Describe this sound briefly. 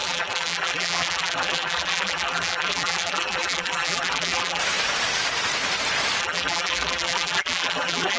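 Steady rushing noise of a tsunami flood surging through a town, carrying wreckage of houses.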